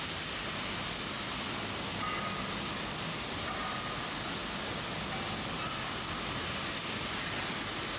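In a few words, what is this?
industrial robot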